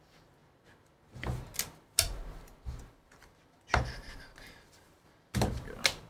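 A handful of sharp clicks and knocks, the loudest about two and four seconds in: trading cards in plastic holders being gathered and tapped together on a table.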